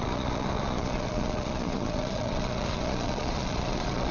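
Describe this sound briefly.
A 9 hp kart's small engine running steadily under way around the track.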